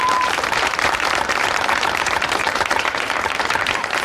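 Studio audience applauding in a dense, steady patter that fades out just after the end. Near the start there is a brief steady whistle of about half a second.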